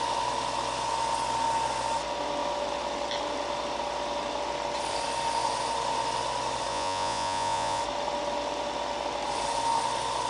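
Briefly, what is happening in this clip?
Benchtop belt sander running with a steady motor-and-belt hum.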